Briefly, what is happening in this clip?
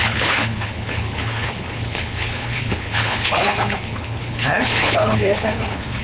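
Dry corn husks being torn off dried ears of corn by hand: irregular crackling, rustling and sharp clicks throughout.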